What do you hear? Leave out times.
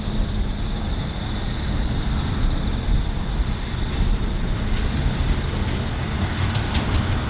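Long diesel-hauled freight train rolling past, a loud steady rumble of engines and wheels on the rails.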